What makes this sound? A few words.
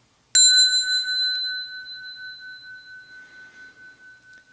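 bell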